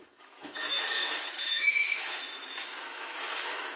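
Clear plastic bag crinkling and rustling in the hands as it is handled over a tray, with high squeaky crackles. It starts just under a second in and eases off near the end.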